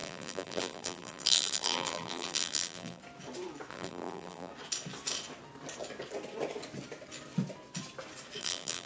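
Poodle puppies playing: a run of scrabbling, clicks and clattering from paws and toys, with a few faint puppy whines in between.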